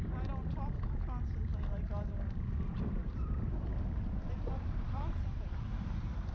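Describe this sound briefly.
Loud, steady low rumble of wind on a GoPro microphone riding on a moving recumbent trike, with road noise beneath it. A woman's voice speaks in short stretches, half buried in the rumble.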